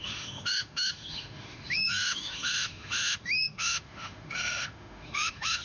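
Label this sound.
parrot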